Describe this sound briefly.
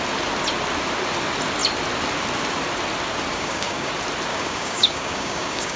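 Steady rain falling, a constant even hiss. About a dozen short, high chirps, each falling in pitch, come and go above it, some in quick pairs.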